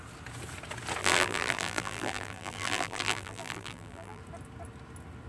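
Rustling and scuffling with a few short knocks, loudest about one and a half seconds in, over a steady low hum of the car cabin.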